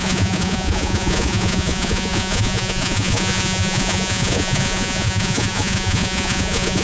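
Steady wind rumble and hiss on the microphone as an electric scooter is ridden slowly; no engine note is heard.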